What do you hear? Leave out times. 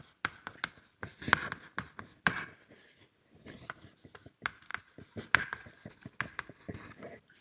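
Hand writing on a lecture board: an irregular run of short taps and scratchy strokes as formulas are written out.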